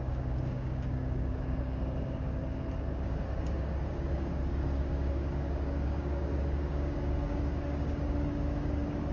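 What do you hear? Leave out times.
A Volvo B7TL double-decker bus under way, heard from inside the lower deck: its diesel engine gives a steady low rumble.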